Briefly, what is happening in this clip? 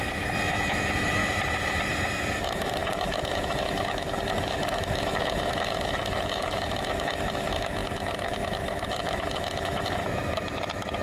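Light turbine helicopter of the MD 500 type: steady high turbine whine over heavy rotor and wind noise from inside the open-door cabin.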